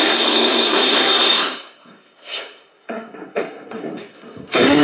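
Power drill running to back out Torx screws from a snowmobile's rear body panel. It whines steadily and stops about one and a half seconds in, a few light clicks of handling follow, and it starts again near the end.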